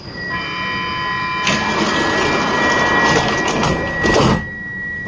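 Stockholm metro train stopped at the platform: a steady high warning tone sounds while rattling and knocks build up, ending in a loud thump about four and a half seconds in as the doors shut.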